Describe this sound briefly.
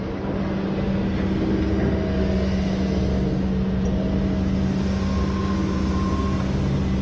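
Tigercat T234B knuckleboom log loader's diesel engine running steadily, heard from the operator's cab.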